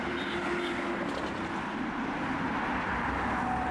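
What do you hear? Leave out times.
Convoy of trucks and other vehicles passing on a highway, a steady rush of engine and tyre noise, with horns honking again and again, some held long.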